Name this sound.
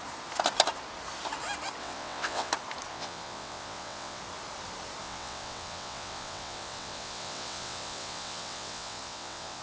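thump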